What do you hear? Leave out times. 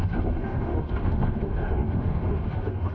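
Scuba diver's exhaled breath bubbling out of the regulator underwater.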